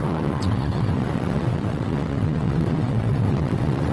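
Steady wind rush and road noise while riding a Horwin SK3 electric scooter at speed, accelerating from about 40 toward 50 mph.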